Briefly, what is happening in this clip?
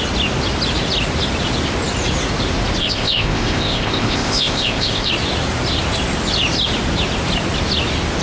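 Small birds chirping: many short, high calls, dense and irregular, over a steady hiss of background noise.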